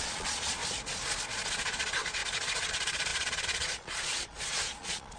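A cleaning wipe rubbed quickly back and forth over a leather car seat: a steady dry rubbing of fast strokes that breaks into short pauses about three and a half seconds in.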